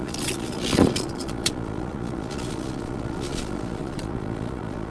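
Tissue being handled and wiped against the face, with one short sharp sound about a second in and fainter rustles and clicks, over a steady low hum inside a car cabin.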